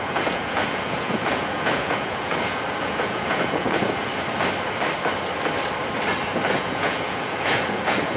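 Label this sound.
freight train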